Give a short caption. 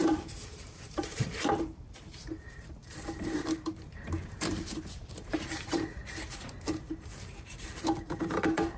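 Irregular clicks, taps and knocks of hand tools and engine parts being handled while Torx screws are undone to free a coolant flange under the intake manifold.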